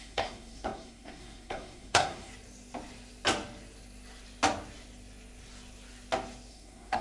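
Wooden spatula knocking and scraping against a non-stick frying pan while turning raw chicken pieces: about ten light, irregular knocks, the loudest about one and a half seconds in.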